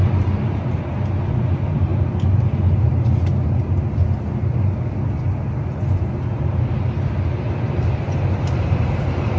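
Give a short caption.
Steady road and tyre rumble inside the cabin of a 2024 Kia Sportage Hybrid while driving, without the annoying engine noise heard under acceleration. The car is not making that noise at this moment.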